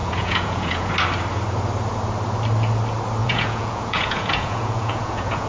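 Red deer stags' antlers clacking together as they fight: irregular sharp clicks, a few close together, over a low steady hum.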